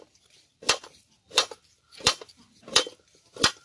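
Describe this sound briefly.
Knife slicing a raw potato, the blade striking a metal tray with a sharp click at each cut.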